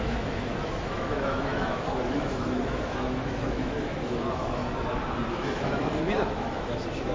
Market Sound
Captation : ZOOM H6
27 July 2022, 12:10